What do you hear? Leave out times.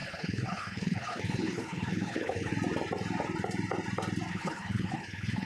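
Cleaver knocking on a wooden chopping block as roast duck is cut up.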